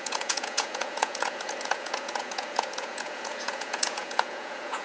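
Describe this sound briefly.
Two colored pencils drummed rapidly on a paper journal page lying on a wooden floor: quick, irregular tapping clicks.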